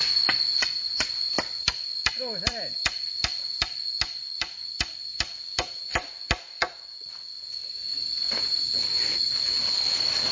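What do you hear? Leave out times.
Hammer blows on wood.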